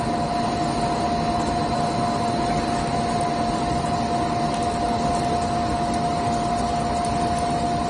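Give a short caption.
CNC lathe running with coolant spraying: a steady machine noise with a steady whine and a hiss.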